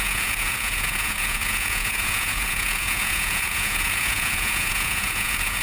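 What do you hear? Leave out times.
Steady road and wind noise of a vehicle cruising on a paved road, heard through a camera mounted on the outside of the door: a constant low rumble with a rushing hiss over it.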